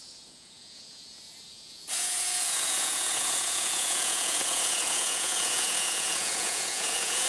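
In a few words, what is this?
chainsaw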